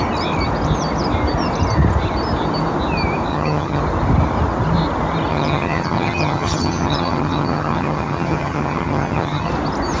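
Small birds chirping and twittering in quick short calls over a steady outdoor rumble, with a few soft low thumps of wind on the microphone.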